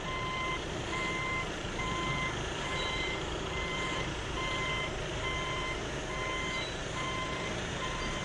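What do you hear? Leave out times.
Truck reversing alarm beeping steadily in even, repeated beeps as the tractor-trailer backs its container trailer, over the low running of the truck's diesel engine.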